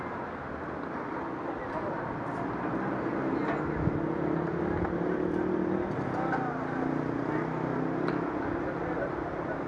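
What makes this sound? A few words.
street traffic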